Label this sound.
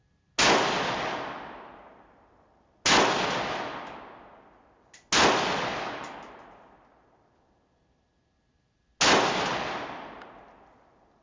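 rifle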